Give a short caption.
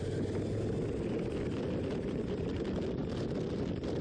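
Motorcycle riding at road speed.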